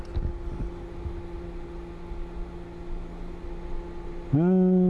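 A click as the main flight battery is connected to the RC helicopter's ESC, then only a steady low electrical hum: no ESC start-up beeps and no motor movement, so the ESC and motor are not responding. About four and a half seconds in, a loud held low humming tone starts and runs to the end.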